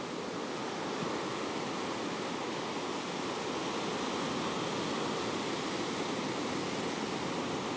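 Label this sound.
ocean surf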